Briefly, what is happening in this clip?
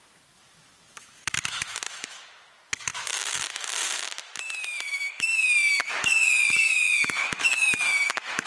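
Draupner fireworks cake from Polarlys firing. It opens with a hiss and a launch thump.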